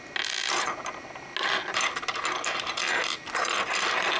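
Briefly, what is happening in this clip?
Plastic Lego Bionicle pieces clicking and clattering on a wooden tabletop as they are picked up and snapped together by hand. Scattered single clicks come first.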